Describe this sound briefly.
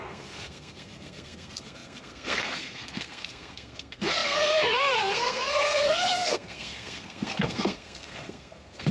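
Scattered rustling and light knocks.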